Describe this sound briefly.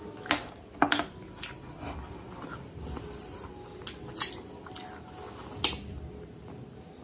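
A metal spoon scraping and clinking against a glass bowl as hard frozen dessert is scooped, with chewing in between. There are several short sharp clicks.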